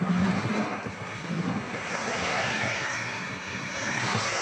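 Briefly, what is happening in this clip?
Beach ambience: waves washing ashore, with wind gusting on the microphone.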